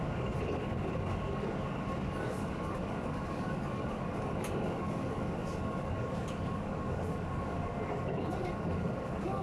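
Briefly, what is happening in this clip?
Keihan electric train running at speed, heard from inside the passenger car.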